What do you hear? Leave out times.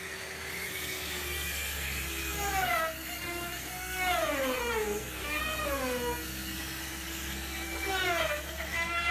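Handheld trim router cutting plywood cabinet edges. Its motor whine keeps dropping in pitch and climbing back as the bit loads up in the cut and frees again.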